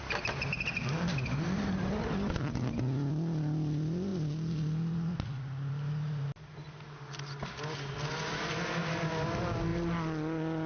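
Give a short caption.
Rally cars on a gravel stage, one after another, their engines revving hard, the pitch climbing and dropping through the gears.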